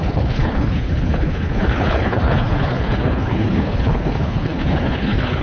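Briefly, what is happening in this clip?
Steady wind rush buffeting the microphone while riding an electric unicycle at speed: a continuous low rumbling noise with no motor whine standing out.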